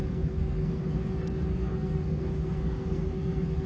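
Steady cabin drone inside an Airbus A319 with its IAE V2500 engines running on the ground: a low rumble with a constant mid-pitched hum over it.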